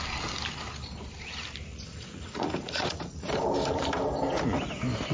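A hooked bluegill thrashing at the surface beside the boat, splashing water for about a second just past the middle, with a few sharp clicks around it.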